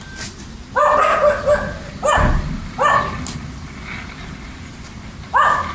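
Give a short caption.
Dogs barking over and over in short volleys.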